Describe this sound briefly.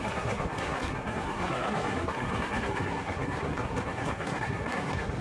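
Steam-hauled heritage train coaches running at speed, heard through an open carriage window.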